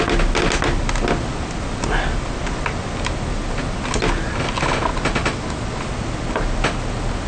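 Small sharp clicks and taps of a screwdriver working the screws of a plastic calculator case, with hands handling the case: a quick run of clicks in the first second or so, then scattered single clicks.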